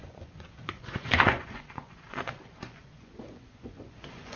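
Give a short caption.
Paper pages of a spiral-bound sketchbook being turned and handled: soft rustles and light ticks.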